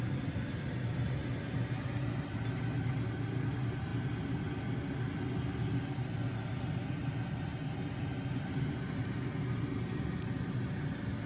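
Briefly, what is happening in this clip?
A fan running: a steady low hum with an even hiss above it, unchanging throughout.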